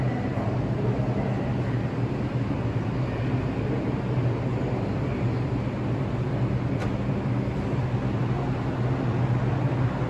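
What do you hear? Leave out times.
R142 New York City subway train standing at the platform with its doors open, giving a steady low hum over a constant rumble.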